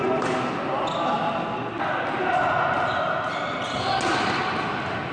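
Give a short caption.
Badminton play in a large indoor hall: repeated sharp racket strikes on the shuttlecock and players' voices and calls, with the echo of the hall.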